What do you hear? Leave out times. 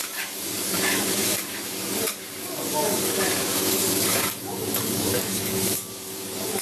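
Horumon yaki udon (offal, udon noodles and cabbage) frying on a flat iron teppan griddle: a loud sizzle, with metal spatulas scraping and clacking against the griddle as the noodles are tossed and chopped. The sizzle drops away briefly several times, and a steady low hum runs underneath.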